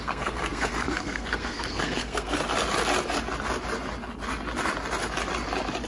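Plastic pouch of shredded mozzarella crinkling in the hand as it is shaken to sprinkle cheese, a dense run of small crackles and rustles.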